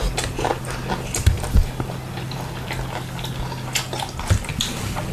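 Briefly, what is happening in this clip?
Close-up eating sounds of people chewing rice and pork eaten by hand.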